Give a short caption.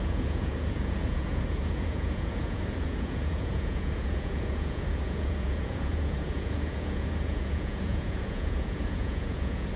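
Interior of a Sydney Trains K set double-deck electric train moving at speed: a steady low rumble of wheels on rail and running gear with no break.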